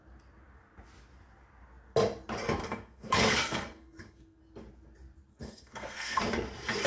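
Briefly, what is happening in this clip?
Water spraying inside a Whirlpool dishwasher during its wash, heard from inside the tub: irregular bursts of hiss and splashing against the dishes and racks that come and go, with short quieter gaps between.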